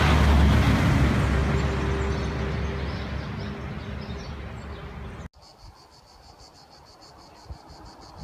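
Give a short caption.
A motor vehicle driving past.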